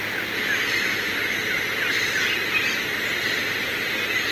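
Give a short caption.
Outdoor dawn ambience: many short songbird chirps and calls scattered over a steady background hiss.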